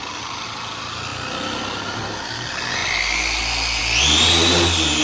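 Corded electric polisher with a soft foam pad switching on at low speed and buffing polish into a lawn tractor's plastic hood. It starts suddenly, and its whine rises in pitch about three seconds in, stepping up again about a second later before holding steady.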